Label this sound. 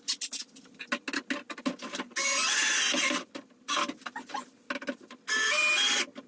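cordless drill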